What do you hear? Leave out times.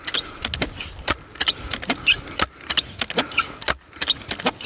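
Benjamin Sheridan Blue Streak multi-pump air rifle being pumped up: a run of sharp metallic clicks and clacks from the pump lever over several strokes.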